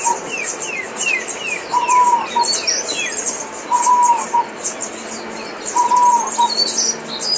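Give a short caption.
Young common starlings calling from a nest box: a continuous high, scratchy chatter.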